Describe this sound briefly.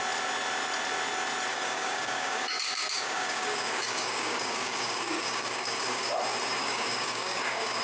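KitchenAid Artisan stand mixer running steadily with its wire whisk beating an egg-yolk mixture, a constant motor whine.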